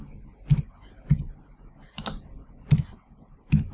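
Computer keyboard keys pressed one at a time, about six separate keystrokes spaced well apart, as a few characters of code are retyped.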